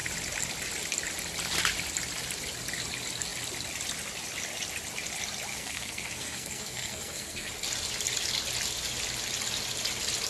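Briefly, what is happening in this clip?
Water trickling and splashing steadily from a tiered garden fountain.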